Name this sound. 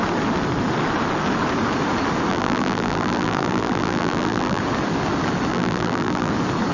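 dog dryer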